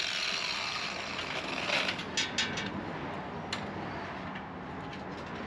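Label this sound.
power tool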